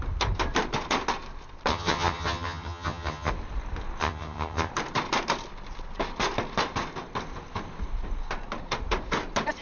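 Quick footfalls on aluminium bleacher steps, a run of sharp clanking steps about three or four a second, uneven in rhythm as she climbs and descends.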